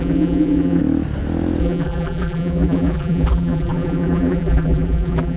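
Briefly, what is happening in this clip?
Enduro dirt-bike engine running under the rider, heard from a helmet camera while riding over rough ground, its note rising and falling with the throttle.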